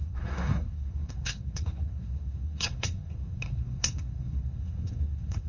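Small sharp clicks at irregular intervals, a dozen or more, from small tools and parts being handled at a workbench, after a brief rustle near the start; a low steady hum sits underneath.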